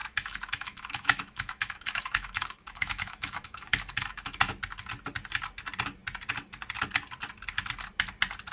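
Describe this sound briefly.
Fast, continuous typing on a Fantech Maxfit61 60% mechanical keyboard with Outemu blue switches.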